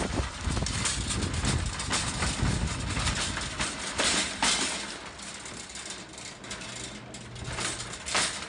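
Wind rumbling on a phone's microphone while walking outdoors. About halfway through it dies down on stepping indoors into a large hall, with a couple of sharp knocks.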